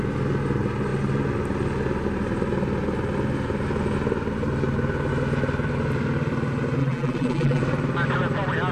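Police helicopter flying overhead, its rotor beating and engine droning steadily.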